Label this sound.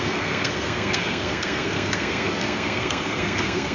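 machine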